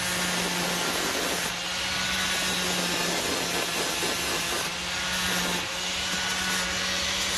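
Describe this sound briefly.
Angle grinder with a sanding disc grinding down weld seams on a steel car floor pan: a continuous high motor whine over a harsh rasp of disc on metal.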